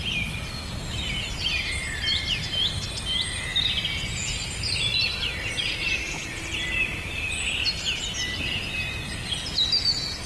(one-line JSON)
{"title": "Unnamed Road, Taunusstein, Deutschland - Märzcamp 2019", "date": "2019-03-24 05:42:00", "description": "Frühmorgendliche Vogelstimmen in der Nähes der Quelle der Walluf", "latitude": "50.10", "longitude": "8.12", "altitude": "450", "timezone": "Europe/Berlin"}